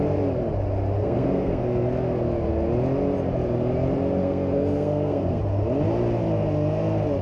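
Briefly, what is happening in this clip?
Can-Am Maverick X3 XRC Turbo RR side-by-side driving, its turbocharged three-cylinder engine revving up and falling back again and again.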